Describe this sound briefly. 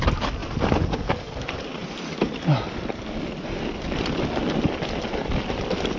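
Mountain bike descending a rough trail at speed: wind rushing over the microphone and tyres running over the ground, with frequent clicks and knocks as the bike rattles over the bumps.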